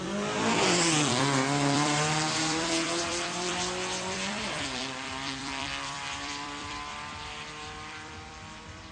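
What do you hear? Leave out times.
Two drag-racing cars launching from the line at full throttle.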